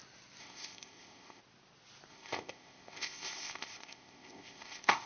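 Glossy magazines being handled and swapped by hand: soft paper rustles with a few sharp taps, the loudest about four and a half seconds in.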